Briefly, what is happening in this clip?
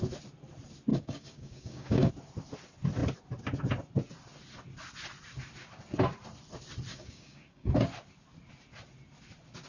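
Scattered knocks and clunks, about five louder ones spread through, with light rubbing in between, from cleaning a gas hob: a cloth wiping the stainless-steel top and the cast-iron pan support being set back in place.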